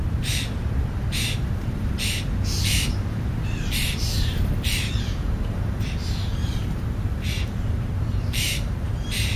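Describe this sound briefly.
A crow cawing.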